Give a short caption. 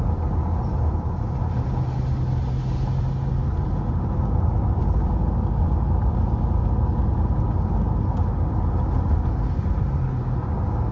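Car driving on a wet road, heard from inside the cabin: a steady low rumble of engine and tyres, with a low engine hum that swells and fades several times.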